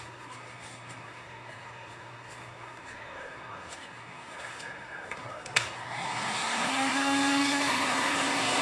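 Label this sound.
heat gun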